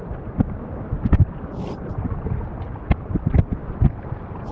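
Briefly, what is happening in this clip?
Scattered short knocks and scuffs of a person clambering over creek rocks with a handheld camera pole, over a steady rush of wind on the microphone and flowing creek water.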